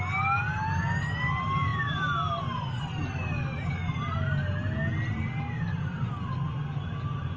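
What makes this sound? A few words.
siren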